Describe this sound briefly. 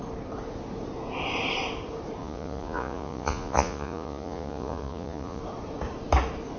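Irregular keystrokes on a laptop keyboard, a few sharp clicks at a time, over a faint steady hum of room tone.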